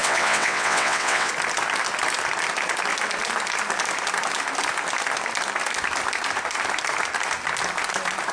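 Audience applauding: many hands clapping at once in a dense, steady stream.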